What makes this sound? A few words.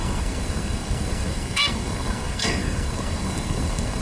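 zebra finch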